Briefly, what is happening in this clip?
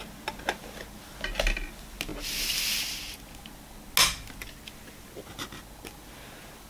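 Hands handling compact discs and a cardboard digipak.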